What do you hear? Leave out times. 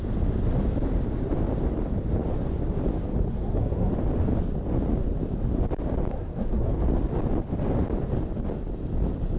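Rough storm surf breaking and washing up a beach, driven by gale-force winds, with strong wind buffeting the microphone in a loud, steady, low rumble.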